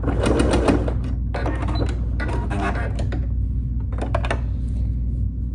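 Electric domestic sewing machine stitching in a few short bursts as the seam end is backstitched, with plush blanket fabric rustling as it is handled between the bursts.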